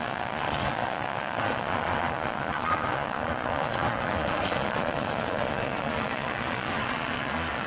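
Steady hum of city road traffic, with a few brief sharp clicks or chirps around the middle.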